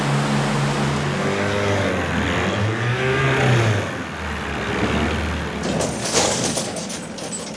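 Seine skiff's motor running hard under load, its pitch rising and then dropping as it turns towing the net, with water rushing past. A series of sharp clatters comes in near the end.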